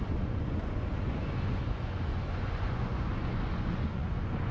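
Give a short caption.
Steady wind rushing over the microphone of a camera riding on a moving motorbike, with the bike's engine and tyre noise running underneath.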